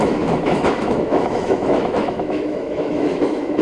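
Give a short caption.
Ride inside a JR East 701 series electric train car: wheels clacking over rail joints and points as the train slows into a station, the running noise fading steadily.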